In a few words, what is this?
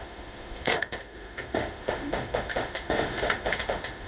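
airsoft pistol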